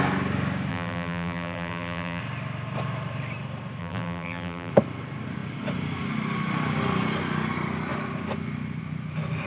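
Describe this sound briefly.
A nearby engine running with a steady low hum, with a few sharp knocks over it.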